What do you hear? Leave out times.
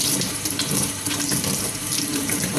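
Tap water running steadily into a stainless steel sink and splashing over makeup brushes as they are rinsed by hand, with a few louder splashes.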